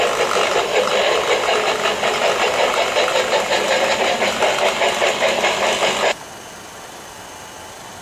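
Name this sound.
model train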